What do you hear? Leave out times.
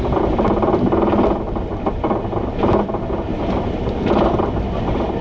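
Horn of a Y2 diesel passenger railcar, heard from inside the train.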